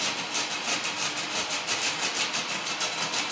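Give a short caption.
Hawaiian Shaved Ice electric snow cone maker running, its motor-driven blade shaving a load of ice cubes with a steady, dense crunching rattle.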